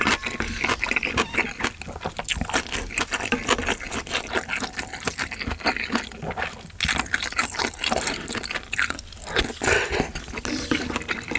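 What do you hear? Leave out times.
Close-miked eating sounds: wet chewing of a mouthful of ramyeon noodles and sliced sausage, with lip smacks, broth sounds and a spoon and chopsticks scraping and clicking against the bowl.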